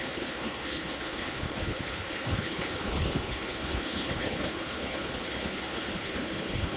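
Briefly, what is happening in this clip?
Pressure washer running steadily, its water jet spraying across wooden deck boards in a constant hiss with a steady hum underneath.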